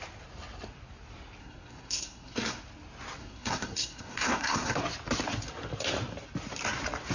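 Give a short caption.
Plastic wrapping and foam packaging crinkling and rustling while a TV and its mounting parts are unpacked, with irregular clicks and knocks as pieces are handled.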